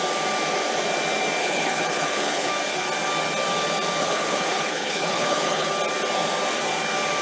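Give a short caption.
Handheld hair dryer running steadily, a constant rush of air with a steady whine over it, blowing across wet acrylic paint.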